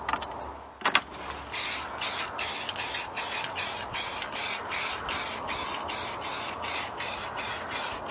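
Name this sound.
spray paint can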